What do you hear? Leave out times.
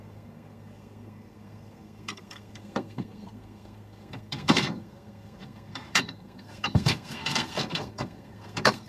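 Irregular knocks, rattles and thrashing bursts as a freshly landed fish flops in a landing net against the boat while it is handled, over a steady low hum.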